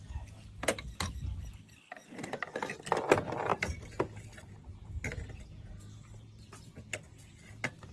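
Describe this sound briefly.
Metal spoon and ladle clinking and scraping against a ceramic bowl and plates while eating, many short sharp clinks spread through.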